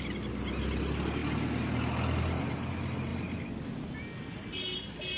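Street traffic: a motor vehicle's engine rumble swells and passes, loudest about two seconds in. From about four seconds in, vehicle horns sound.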